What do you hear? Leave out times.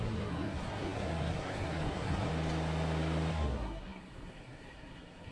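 Cast compact pivot-steer loader's 23-horsepower engine running at high revs as it drives in.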